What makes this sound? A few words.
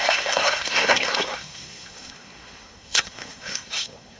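water splashing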